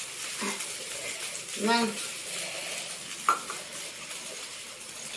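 Egg-coated flatbread (anda poli) frying in a flat pan on a gas stove, with a steady sizzling hiss. A single sharp utensil clink sounds a little past halfway.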